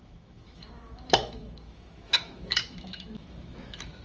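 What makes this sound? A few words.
pizza cutter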